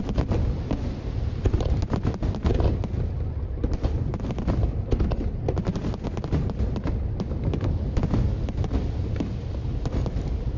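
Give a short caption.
Aerial fireworks bursting in a dense, rapid barrage: many overlapping bangs, one after another without a pause, over a steady low rumble.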